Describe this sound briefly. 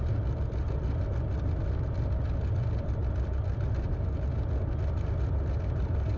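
Single-engine light propeller aircraft's engine and propeller running steadily at low taxi power, heard from inside the cockpit as a deep, even drone.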